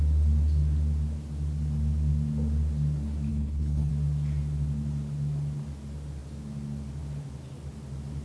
wülfrath, hammerstein, im zeittunnel
frühjahr 07 morgens - windresonanzen und schritte im "zeittunel" - hier ohne exponate
Spring 2007 in the early morning. Resonances affected by the wind and silent steps in the empty "zeittunnel" exhibition tunnel.
project: :resonanzen - neandereland soundmap nrw - sound in public spaces - in & outdoor nearfield recordings
24 June